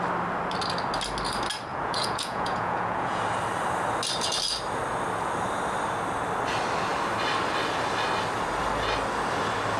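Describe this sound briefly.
Handheld propane torch burning with a steady hiss, its flame heating a steel go-kart axle stub to harden it by quenching.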